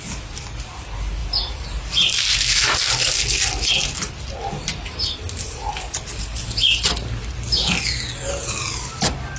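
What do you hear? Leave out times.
Adhesive tape being peeled off a car's plastic turn-signal lens and crumpled in the hands: faint, intermittent tearing and crackling.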